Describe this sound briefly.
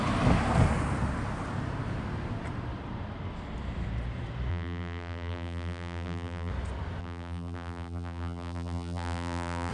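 Road traffic.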